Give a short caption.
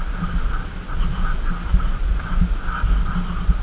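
Muffled rumble and handling noise from a handheld action camera carried at walking pace, with uneven soft footfall-like knocks from walking across a tiled floor.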